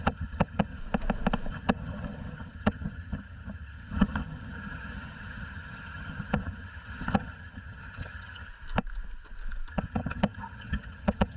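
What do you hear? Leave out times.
Wind rumbling and buffeting on the microphone, with frequent sharp clicks and knocks.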